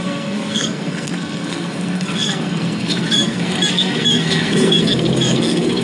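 Repeated short, high-pitched chirps or squeaks, coming irregularly and in quick runs of several a second, over a steady low hum.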